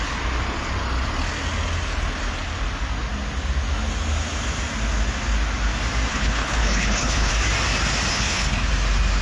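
Road traffic: cars driving past on a city street, a steady low rumble with a passing car's tyre hiss swelling from about halfway to near the end.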